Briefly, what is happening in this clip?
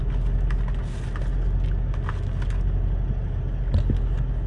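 Semi truck's diesel engine idling steadily, heard from inside the cab.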